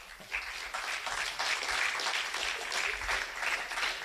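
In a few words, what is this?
applause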